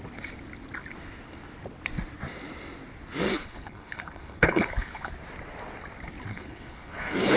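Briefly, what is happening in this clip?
Water sloshing and splashing right beside a small boat's side, over a steady rush of wind and handling noise on the microphone, with scattered sharp clicks and knocks.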